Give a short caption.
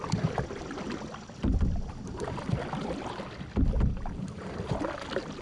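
Canoe paddle strokes.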